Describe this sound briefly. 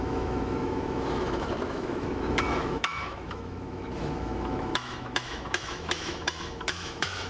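Hammer blows on a Garrett variable-geometry turbocharger's cast-iron turbine housing to free it from the centre section: scattered sharp knocks.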